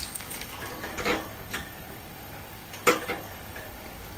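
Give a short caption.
Budgerigars clambering on a wire cage and its hanging plastic toys: scattered soft clicks and rattles.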